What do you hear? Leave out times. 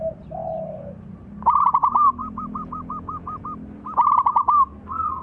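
Zebra dove (perkutut) singing.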